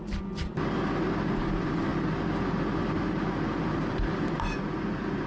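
Kitchen knife chopping green onions on a wooden cutting board in quick even strokes, about five a second, stopping abruptly less than half a second in. Then a steady low rumbling hum with a few light knocks as the chopped scallions are moved into a steel bowl.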